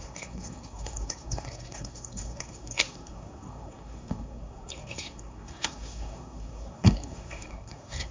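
Toothbrush bristles scrubbing a cat's teeth: faint scratchy sounds broken by a few sharp clicks, the loudest about six and a half seconds in.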